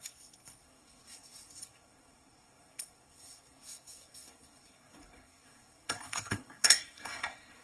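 A paintbrush dabbing and scratching faintly on paper, then a brief flurry of sharp clicks and clinks about five and a half seconds in as the brush is handled among the paint pots and palette.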